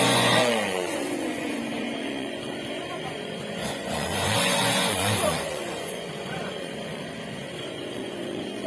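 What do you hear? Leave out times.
Chainsaw working through teak wood.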